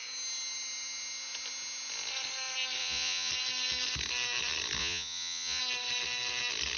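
Handheld rotary tool running at high speed with a small grinding stone, porting the aluminium cylinder of an 80cc two-stroke bike engine: a steady high whine, with irregular scraping as the stone bites into the port walls from about one and a half seconds in.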